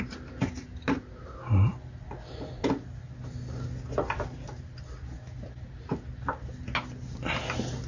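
Flathead screwdriver prying and scraping at plastic push-pin fasteners in a plastic splash shield: scattered clicks, scrapes and taps, with a louder dull knock about one and a half seconds in. A steady low hum runs underneath.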